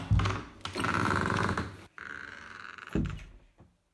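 A door being handled: a sharp knock, then a heavy thump, then two drawn-out scraping sounds and a final thump about three seconds in.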